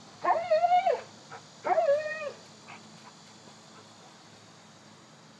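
Cane corso puppy giving two high-pitched whines about a second and a half apart.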